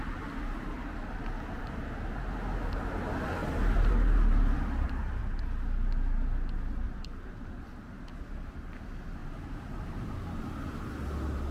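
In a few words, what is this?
car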